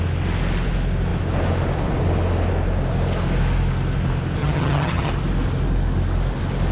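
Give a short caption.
A boat running at trolling speed through chop: water rushing and spraying along the hull, with wind buffeting the microphone and a steady engine drone underneath. A few louder splashes rise out of the wash as the bow meets waves.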